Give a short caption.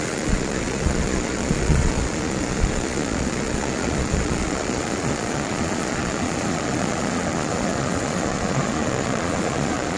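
A river rushing steadily, an even wash of water noise.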